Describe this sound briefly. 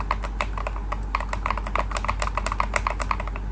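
Fast typing on a Keychron V1 mechanical keyboard with a tape mod and XDA-profile keycaps, its left half on stock Akko Cream Blue switches and its right half and spacebar on stock Jwick Yellow Pro switches.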